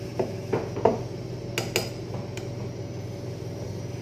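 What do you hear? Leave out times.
Plastic bowls knocking on a tabletop and a pastry brush clinking in a bowl of egg wash.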